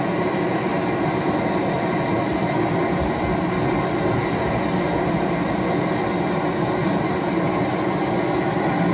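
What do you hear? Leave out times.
Large single-cylinder Fairbanks-Morse stationary engine running steadily.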